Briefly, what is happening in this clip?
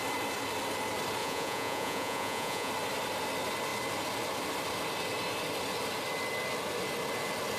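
Case IH Axial-Flow 7010 combine running steadily close by while harvesting corn, a loud even mechanical roar with a constant high whine.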